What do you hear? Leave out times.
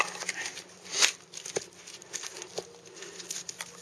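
Gedore Ochsenkopf OX 235 light forestry hatchet splitting firewood on a chopping block: scattered sharp knocks of the blade biting into wood and cracks of the wood splitting, with clatter of split pieces being handled between them.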